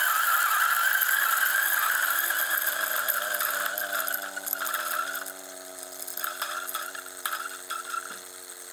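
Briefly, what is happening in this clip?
G64 64 mm flat-burr coffee grinder grinding coffee at a low speed setting.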